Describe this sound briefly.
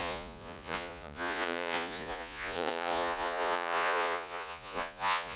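Glass marbles clattering and clinking against each other in a plastic tub, stirred in bursts by a hand, with quieter gaps between.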